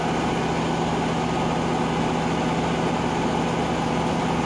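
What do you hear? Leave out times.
Tri-Rail diesel locomotive idling at the platform close by: a steady, loud engine drone with a constant hum.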